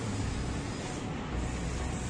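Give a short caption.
Senfeng fiber laser cutter cutting metal plate: a steady hissing rush from the cutting head.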